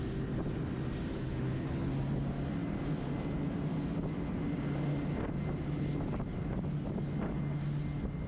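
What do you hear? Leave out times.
Small open motorboat's engine running steadily under way.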